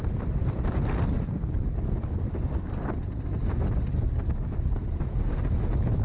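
Wind buffeting the microphone of a camera on a moving motorcycle, over the low running of the 250 cc bike's engine on a loose gravel road, with brief crackles of stones under the tyres.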